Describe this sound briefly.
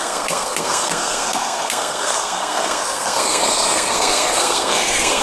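Propane torch wand burning with a steady rushing roar as it dries snow and ice off the concrete block and wooden bottom plate.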